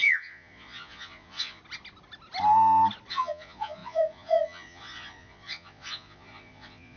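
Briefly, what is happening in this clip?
Handheld bird-call whistles blown to imitate birdsong: many short chirps and quick rising and falling whistled notes.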